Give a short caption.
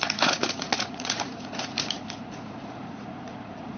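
Metallic foil wrapper of a Pokémon TCG Burning Shadows booster pack crinkling in the hands as it is opened.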